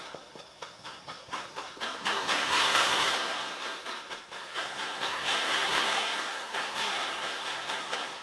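Jeweller's soldering torch flame rushing while solder wire is melted into a joint on a gold piece; the noise swells twice and fades away near the end.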